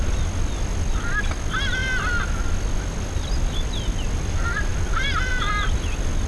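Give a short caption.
A bird calling in short runs of repeated notes, several times over.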